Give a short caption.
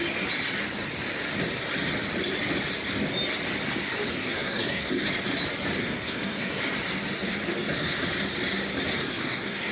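Loaded coal hopper cars of a freight train rolling past: a steady noise of steel wheels running on the rails.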